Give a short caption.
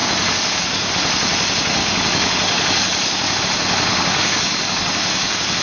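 Road-marking equipment running steadily: an engine drone with a continuous hiss from a gas-fired heat lance burning against the road surface.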